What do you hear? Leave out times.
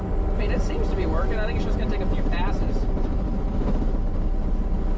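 John Deere compact track loader's diesel engine running steadily under load, with the hydraulically driven Harley rake grinding through the dirt of the trail.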